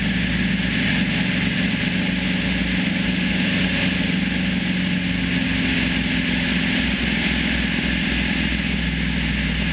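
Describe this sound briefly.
Single-engine light aircraft's piston engine and propeller droning steadily in flight, with airflow rushing past a wing-mounted microphone.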